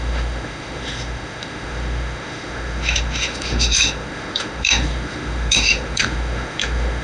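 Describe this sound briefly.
A person chewing food close to the microphone.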